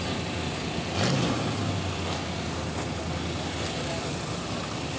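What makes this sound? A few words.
car engine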